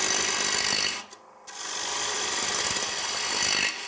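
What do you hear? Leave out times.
Easy Wood Tools carbide-tipped rougher cutting into a spinning kiln-dried cherry bowl blank on a wood lathe, taking material off quickly in roughing cuts.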